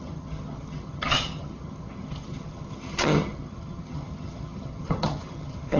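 A few short knocks and thumps a second or two apart, the loudest near the end, from a person moving about a room: a door and the handling of a leather shoulder bag.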